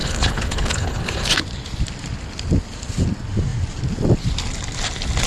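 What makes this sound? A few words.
wind noise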